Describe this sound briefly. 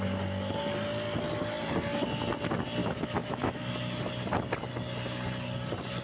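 Speedboat outboard engines running steadily at speed, their pitch wavering slightly, with wind buffeting the microphone and the rush of water past the hulls.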